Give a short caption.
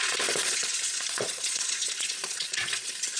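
Pork hock deep-frying in hot oil: a steady sizzle with frequent sharp crackling pops.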